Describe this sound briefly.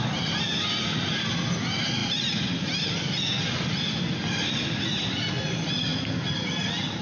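Small birds chirping over and over in quick short notes.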